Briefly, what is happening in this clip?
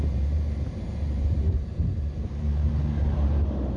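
Seaplane's propeller engines droning loudly as the plane descends to land on the water, heard from the cabin.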